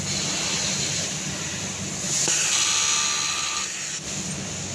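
Industrial sewing machine stitching knit fabric, its motor humming in runs with brief stops between them. About two seconds in, a louder hiss lasts for a second or so.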